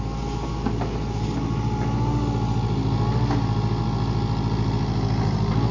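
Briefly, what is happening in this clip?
Mitsubishi mini excavator's diesel engine running steadily while digging, with a whine that wavers in pitch as the boom and bucket work. Four short sharp knocks stand out over it.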